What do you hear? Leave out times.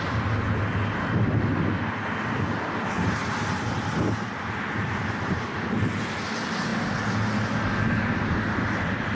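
Air Canada Boeing 777's GE90 turbofan engines running close by as the jet rolls onto the runway for takeoff: a steady, loud jet roar and blast.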